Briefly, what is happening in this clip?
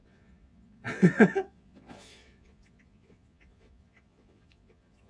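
People chewing and crunching food, with faint bites and chews heard several times.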